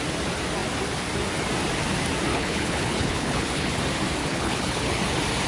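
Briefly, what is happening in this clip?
Steady rush of a rocky stream cascading down a series of small falls over stone steps.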